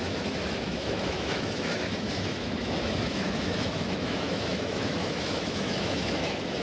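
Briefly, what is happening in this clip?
Freight train of tank wagons rolling past close by: a steady, loud rumble of steel wheels on the rails, with occasional clicks of the wheels over rail joints.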